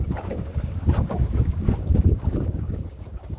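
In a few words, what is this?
wind noise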